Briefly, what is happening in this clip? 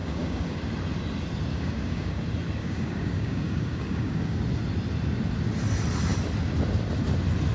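Florida East Coast Railway freight train rolling past, a steady rumble of wheels on rail.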